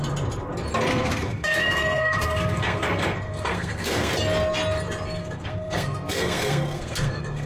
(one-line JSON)
{"title": "Kimberley Park, Falmouth, Cornwall, UK - Submarine Park Installation", "date": "2014-02-26 17:01:00", "description": "Really cool sounding interactive art installation in Kimberly Park called 'The Sub' it looked like it was made of parts from an old submarine.\nZoom H6n XY", "latitude": "50.15", "longitude": "-5.08", "timezone": "Europe/London"}